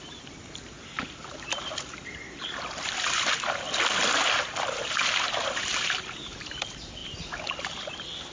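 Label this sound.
water splashing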